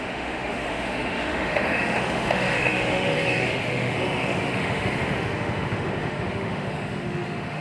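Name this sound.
vehicle engine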